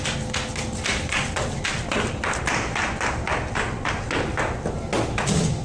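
A quick, even run of sharp taps or claps, about three or four a second, that stops about five and a half seconds in.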